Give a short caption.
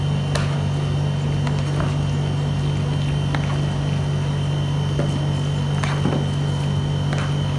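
Creamy macaroni salad being tossed with two plastic spatulas in a plastic bowl: soft squishing of dressed pasta and a few sharp clicks of spatula against bowl, over a steady low hum.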